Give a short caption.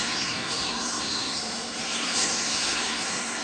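Jet engines of a parked business jet running steadily on the apron: a continuous high whine and rush.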